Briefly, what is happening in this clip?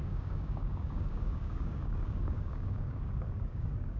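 Electric wheelchair rolling along a paved quay, giving a steady low rumble with a faint hum.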